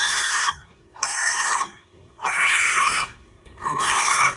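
Young pigs squealing while being loaded into a stock trailer: four squeals, each under a second long, rising and falling in pitch, with short gaps between them.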